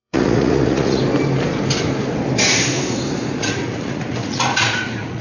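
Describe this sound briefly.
Steady low rumbling background noise that slowly eases off, with a few short sharp clinks and knocks.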